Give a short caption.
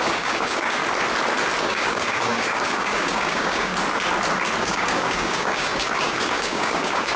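A small audience of a few dozen people applauding.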